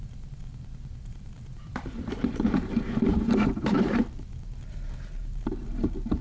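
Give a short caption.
Close handling noise.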